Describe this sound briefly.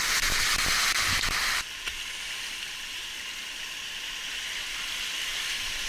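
Brown whitewater rapids rushing and crashing around a kayak, with paddle and wave splashes against the boat.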